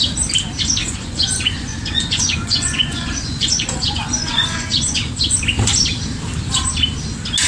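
Small birds chirping repeatedly in quick, high notes, with a brief sharp clatter near the end.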